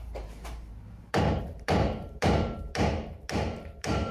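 Hammer blows on metal at the car's front suspension: six strikes about two a second starting about one and a half seconds in, each with a short metallic ring, as the suspension hub parts are knocked free.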